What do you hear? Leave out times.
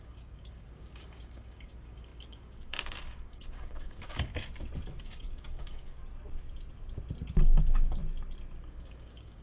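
Small toy ball knocking and rolling on a wooden floor as a cat bats and chases it: a scattering of sharp taps with a few dull thumps.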